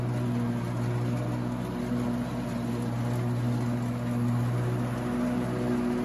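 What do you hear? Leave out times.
Lawn mower engine running steadily at a constant speed while mowing grass, its note swelling and easing slightly now and then.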